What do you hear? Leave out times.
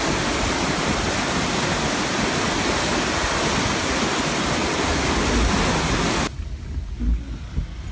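Floodwater rushing through a spillway in a steady, loud rush of white water.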